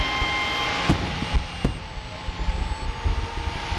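Fireworks display: a continuous rushing roar of comets and mines firing, with two sharp bangs, one about a second in and another just under a second later.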